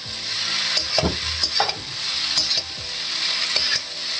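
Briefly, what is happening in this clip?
Veg chow mein noodles sizzling in oil in an iron kadai on a gas flame while they are tossed and stirred with the sauces, the utensil clicking and scraping against the pan. A few brief pitched sounds come in between.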